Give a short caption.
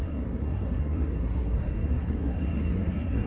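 Airbus A321-211 jet engines (CFM56) at takeoff thrust, heard inside the cabin from a window seat over the wing, together with the rumble of the takeoff roll.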